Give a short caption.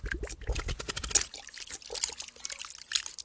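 A load of green waste sliding out of a tipped garbage truck body onto a pile.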